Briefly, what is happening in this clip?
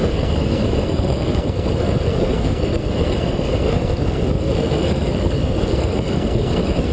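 2007 Ford Shelby GT500's supercharged 5.4-litre V8 cruising at a steady speed, its drone mixed with wind and road noise. The sound stays even, with no revs rising or falling.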